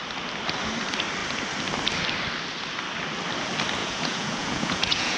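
Steady rain falling on water: an even hiss with scattered sharp taps of single drops.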